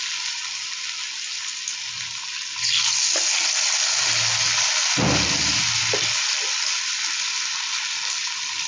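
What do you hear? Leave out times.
Masala-coated potato slices deep-frying in hot oil in a kadai, a steady sizzle.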